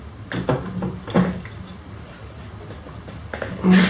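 Metal parts clinking and knocking as the milling machine's oil pump is fitted by hand inside its oily casting: a few light knocks in the first second and a half, then a louder knock near the end.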